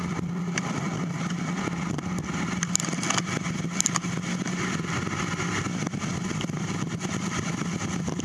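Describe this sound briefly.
Steady rumble of bicycle tyres rolling over a gravel trail, mixed with wind rushing over a handlebar-mounted camera, with a constant low hum and an even level throughout.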